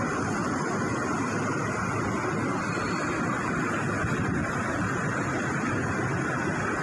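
Steady outdoor background noise, an even hiss and rumble with no distinct event, typical of open-air city ambience on a phone microphone.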